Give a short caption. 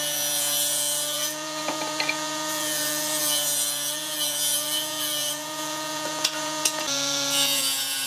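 Table saw blade on an old combination woodworking machine cutting thick scrap wood in several passes, with short breaks between cuts.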